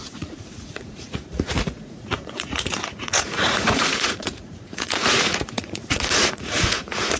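Plastic packaging of a diamond painting kit crinkling and tearing as it is unwrapped by hand, in irregular rustling bursts with sharp crackles. The rustling starts about one and a half seconds in and grows busier.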